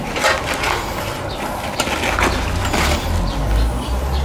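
Paper towel in a stainless steel tray rustling and crinkling in a few brief bursts as a fried breaded schnitzel is lifted off it with tongs.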